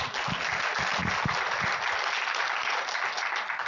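Audience applauding: many hands clapping steadily, dying away at the end.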